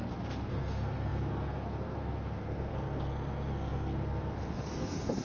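Boat's engine running steadily under constant wind and sea noise, with a thin high whine lasting about a second, a little past the middle.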